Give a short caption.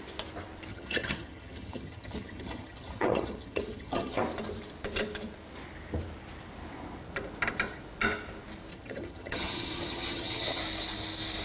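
Nitrogen charge let out through the valve of a Fox EVOL shock's reservoir.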